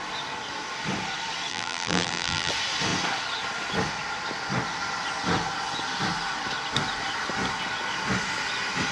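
GWR 4500 class small prairie 2-6-2 tank locomotive 4555 pulling away slowly under steam: steady exhaust beats at about one and a half a second over a continuous hiss of steam.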